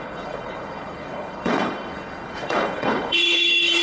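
Fireworks going off: three sharp bangs a second or so apart. Near the end, a ship's horn starts one long, steady blast on a single note, louder than the bangs.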